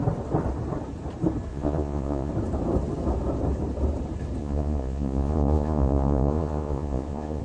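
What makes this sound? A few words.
thunder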